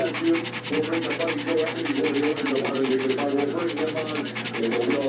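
Shih Tzu panting fast and hard with its tongue out, a quick steady rasping rhythm of breaths: anxious stress panting from a dog frightened by the rain.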